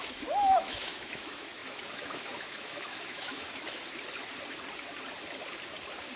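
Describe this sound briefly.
A steady rush of running water, with scattered crackles and snaps of dry leaves and twigs as someone moves through undergrowth.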